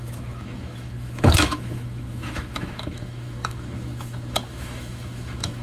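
Ratchet wrench and socket working a 10 mm retainer nut on a motorcycle engine case: one sharp clank about one and a half seconds in, then a few scattered light ratchet clicks. A steady low hum runs underneath.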